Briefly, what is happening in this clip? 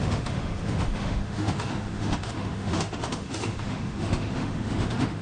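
Tractor engine running steadily while driving a Claas Markant 55 small square baler at work, its plunger and pickup clattering with many short knocks as hay is packed into bales.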